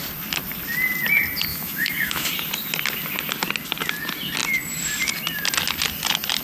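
Birds chirping, and from about halfway in a spoon clicking rapidly against a plastic bowl as masala powder is stirred into water.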